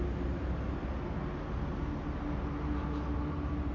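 Steady low rumble of motor-vehicle noise with a faint steady hum, no sudden events.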